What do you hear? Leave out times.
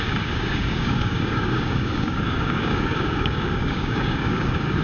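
Steady rumble and clatter of O-gauge three-rail model train wheels and motors running on track, heard close up from a camera riding along on the train.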